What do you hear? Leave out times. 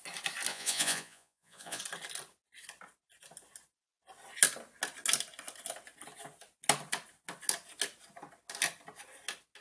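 Plastic toy cookware and utensils clicking and clattering: a toy frying pan, plastic spatula and plastic play food being knocked and scraped on a plastic toy kitchen, in irregular clusters of light clicks with short pauses between.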